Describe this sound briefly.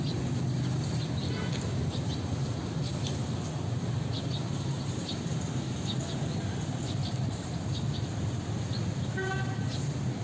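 Outdoor street ambience.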